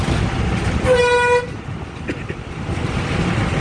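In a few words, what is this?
vehicle horn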